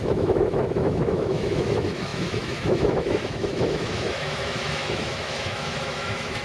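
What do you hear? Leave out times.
Case tractor's diesel engine running steadily under load while pulling a harrow through dry soil.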